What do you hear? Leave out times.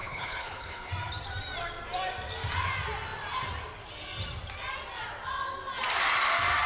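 A basketball being dribbled on a hardwood gym floor, with repeated dull thuds, under players' and spectators' voices echoing in the gym.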